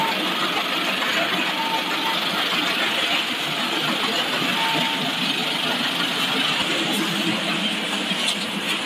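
Steady machinery noise of a fried snack-stick production line running, its conveyors and fryer going together, with a few light clicks near the end.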